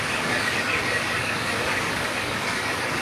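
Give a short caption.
Steady engine noise of a fire truck running close by, with a few voices faintly mixed in.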